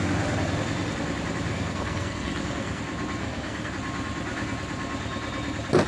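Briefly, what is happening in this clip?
Steady low engine-like rumble in the background.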